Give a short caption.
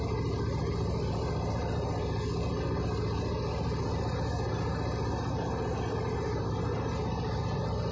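Vladimir T-25 tractor's two-cylinder air-cooled diesel engine running steadily while the tractor mows, heard from the driver's seat.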